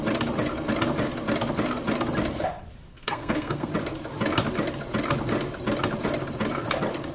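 Minerva electric sewing machine running, stitching a narrow, dense zigzag to fasten elastic to a mask. It stops briefly about two and a half seconds in and again near the end, then starts stitching again each time.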